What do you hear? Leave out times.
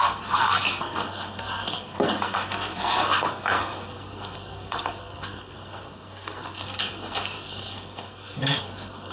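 Plastic packaging bag rustling and crinkling as it is handled, in irregular swishes with scattered light clicks and knocks.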